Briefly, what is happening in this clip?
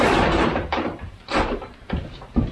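Workshop handling noise: things being shifted, scraped and set down on a workbench.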